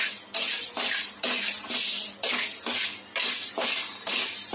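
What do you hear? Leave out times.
A spoon stirring and scraping dry rice and moong dal around a pan as they are dry-roasted to take away the raw smell.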